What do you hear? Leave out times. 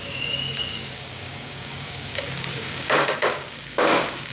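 Hot oil sizzling in a non-stick frying pan as spices and chopped onions fry for a dal tadka.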